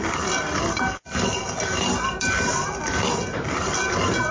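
Shelled peanuts being stirred and roasted in a metal wok with a wooden spatula: the nuts rattle and the spatula scrapes against the pan in repeated strokes.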